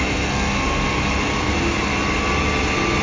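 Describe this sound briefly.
AE500S-H high shear mixer's motor running steadily with its rotor-stator disperser head churning water in a beaker. The whine slowly rises in pitch and grows a little louder as the speed is turned up.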